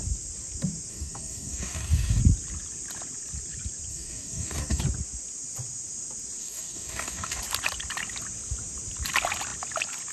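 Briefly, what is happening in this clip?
Hands rustling and mixing loose herb leaves in a bowl, with a few soft thumps, against steady high insect chirring.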